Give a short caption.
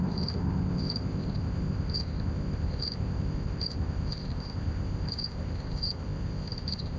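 Outdoor ambience.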